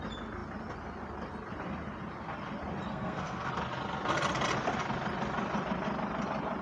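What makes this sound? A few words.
vehicle engine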